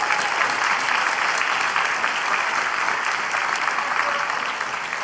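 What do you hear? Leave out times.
Audience applauding.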